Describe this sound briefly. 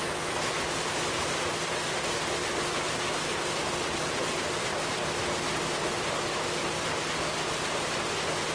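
A paddle boat under way: a steady rush of water churned by its paddle wheel, with a constant low engine hum underneath.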